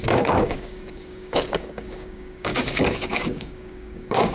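Scattered knocks and clicks of a board game box's plastic insert and cardboard pieces being handled, with a sharper, louder click near the end.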